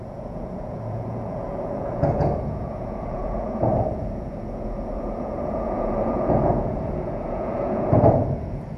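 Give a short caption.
Traffic crossing the bridge overhead: a steady rumble that swells as each vehicle passes.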